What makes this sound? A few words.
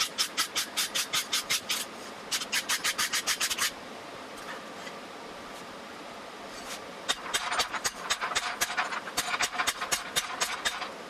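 wire brush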